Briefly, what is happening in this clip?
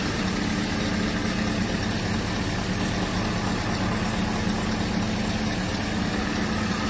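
Scania DC16 V8 diesel engine idling steadily.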